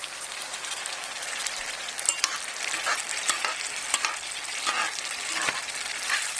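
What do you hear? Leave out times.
Minced tomato sizzling loudly as it hits a frying pan of hot onions and is stirred, with the metal spoon scraping and clinking in the pan.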